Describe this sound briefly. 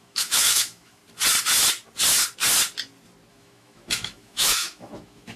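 Hard plastic toy rifle magazine handled and turned over in the hands: about a dozen short, irregular scraping and rubbing noises of plastic against skin and plastic.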